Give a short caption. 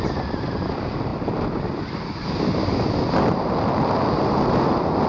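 Strong wind rushing over the microphone of a paraglider flying fast downwind in rough air, buffeting and surging up and down with a few short dips.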